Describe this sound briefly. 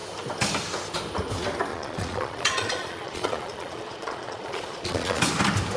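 Bottle filling and heat-sealing machine running, its conveyor and rotary star-wheel carrying plastic bottles that clatter against each other and the guide rails. There is a steady rattle with a number of sharp, irregular clacks as bottles knock together and are handled.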